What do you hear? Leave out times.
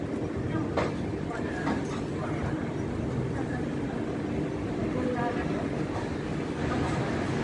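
LHB passenger coach rolling slowly along a station platform: a steady low rumble of wheels on rail.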